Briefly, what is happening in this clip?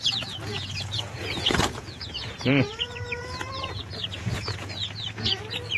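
Young chickens peeping continuously in quick, high, falling chirps while they peck rice from a hand.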